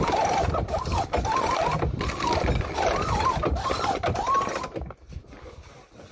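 Sailboat mainsail being hoisted by hand: the running rigging squeaks again and again with the pulls, each squeak rising and falling in pitch. It stops about five seconds in.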